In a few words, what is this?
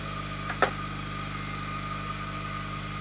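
machine hum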